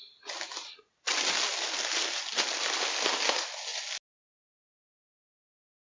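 Thin plastic bag crinkling and crackling as a head of lettuce is pulled out of it: a short crinkle, then about three seconds of loud, continuous crackling that cuts off suddenly into silence.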